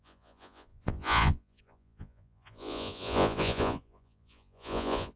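Close-up eating sounds of instant noodles: a sharp click about a second in, then noisy slurps as forkfuls of noodles are sucked in, the longest about three seconds in and a shorter one near the end, with wet chewing between.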